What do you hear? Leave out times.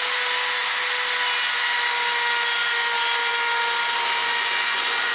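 Ridgid handheld router running steadily with a round-over bit cutting along the edge of a wooden desktop, a high whine over the cutting noise.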